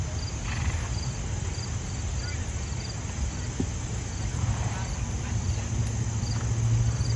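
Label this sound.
insect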